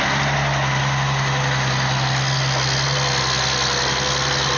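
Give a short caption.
Log truck engine running steadily under a constant low drone.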